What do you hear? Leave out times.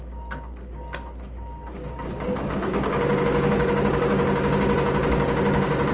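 Multi-needle embroidery machine stitching at speed with a steady running clatter.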